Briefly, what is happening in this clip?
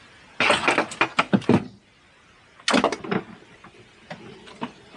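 A person moving about and handling gear.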